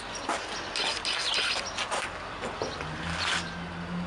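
Small birds chirping in short scattered bursts. A faint low hum comes in about three seconds in.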